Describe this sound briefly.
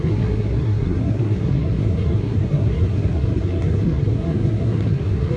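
Steady low rumble of a Boeing 777-200 airliner's cabin, the engines and airflow running evenly.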